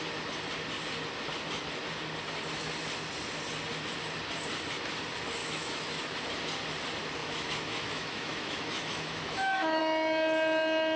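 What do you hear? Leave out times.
Indian Railways EMU local train and a freight train running along electrified track: a steady rumble of wheels on rail.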